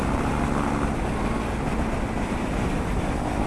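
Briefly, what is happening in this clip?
KTM Duke 390's single-cylinder engine through an Akrapovic exhaust, under way at highway speed: its note climbs and drops several times as the rider works the throttle and shifts gears, over a heavy rush of wind.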